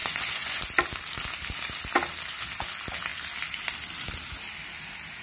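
Sliced onions sizzling in hot oil in a nonstick frying pan, stirred with a wooden spatula that knocks against the pan a few times.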